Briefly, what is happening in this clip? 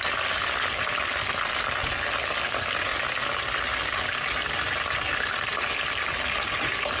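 Pieces of whitefish deep-frying in hot oil in a pot: a steady sizzle with a few sharp clicks.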